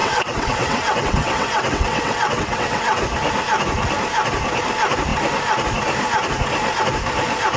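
Ford AU Falcon's Intech inline-six being cranked on the starter motor with all spark plugs removed and the fuel disabled, during a compression test: an even, fast cranking whirr that stops suddenly near the end.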